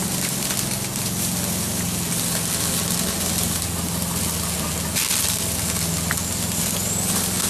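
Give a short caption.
Wood fire burning in a grill box, crackling steadily with a few sharp pops of spitting wood, and sausages sizzling on the grate above it.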